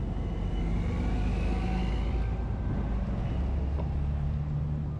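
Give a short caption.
Street traffic.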